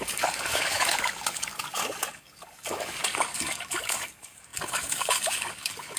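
A hooked fish thrashing and splashing in shallow water at the bank's edge as it is hauled in by hand, an irregular run of sharp splashes with a couple of brief pauses.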